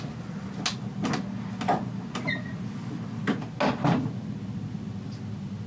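An interior wooden door being pushed shut, with a few light knocks and clicks from someone moving about; the loudest are two clicks close together about three and a half seconds in.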